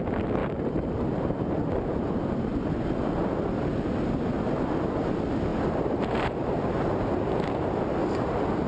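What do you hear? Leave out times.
Steady rush of wind and propeller noise from a radio-controlled model plane in flight, picked up by a camera mounted on the plane. The noise holds even throughout, with no changes in throttle.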